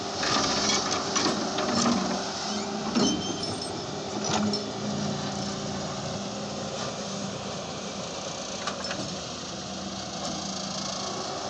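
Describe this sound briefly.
Wheeled excavator's diesel engine running steadily under hydraulic load while it digs and loads soil. Repeated clanks, scrapes and rushes of dirt come in clusters as the steel bucket bites into the pile and dumps into a trolley.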